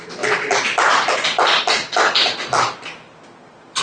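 A person moving up to a wooden pulpit: a quick run of taps and knocks, about four a second for some three seconds, then a single sharp click near the end.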